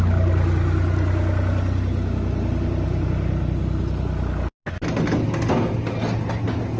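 A 1997 Nissan Pathfinder's V6 engine idling steadily. After a sudden cut about four and a half seconds in, a different engine hum with scattered knocks and clatter.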